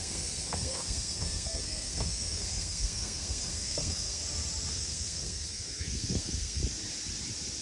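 Steady high-pitched drone of summer insects, with a few faint short calls early on and some low thumps near the end.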